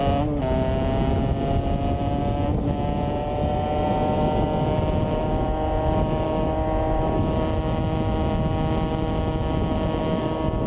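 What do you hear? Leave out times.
Small motorcycle engine accelerating hard through the gears. Its pitch climbs.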